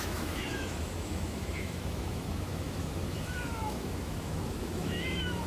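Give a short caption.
Siamese cat meowing repeatedly.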